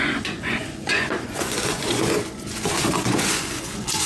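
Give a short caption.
Plastic bubble wrap crinkling and crackling irregularly as it is handled and pulled off old metal air variable capacitors, with a few sharp knocks and clinks of the metal parts.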